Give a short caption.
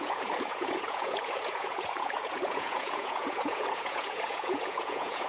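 Water splashing and trickling as clothes are scrubbed and wrung out by hand in plastic buckets.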